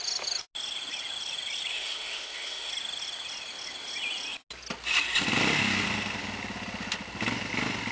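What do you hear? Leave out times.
A steady chorus of high, pulsing calls, broken by several short cuts.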